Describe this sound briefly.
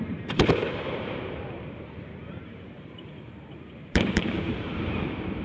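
Aerial fireworks shells bursting overhead.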